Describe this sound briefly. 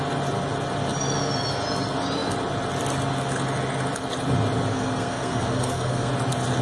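Scissors snipping crepe paper, faintly: a few soft clicks and brief blade scrapes as scallops are cut, over a steady low hum.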